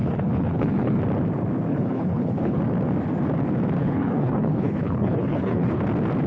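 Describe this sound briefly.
Strong wind buffeting a phone's microphone: a loud, steady low rumble of wind noise.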